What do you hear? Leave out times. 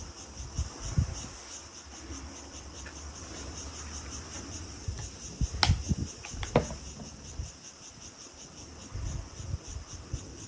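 Insects chirring steadily in a fast, even pulse, with a few sharp clicks and soft taps from handling a small plastic cosmetic tube and its cap on a desk.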